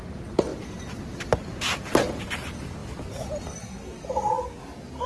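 Three sharp pops of a soft tennis ball being hit on the court, spaced about a second apart, the third the loudest. Two short tonal calls follow near the end.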